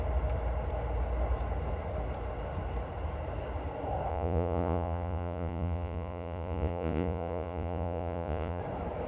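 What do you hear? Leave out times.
Passenger train running along the track, heard from inside a carriage: a steady rumble of wheels on rail.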